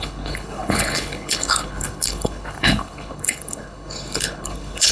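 A person chewing and biting into dry-pan-fried chicken thigh close to the microphone: scattered short wet smacks and clicks, with two sharper ones near the end.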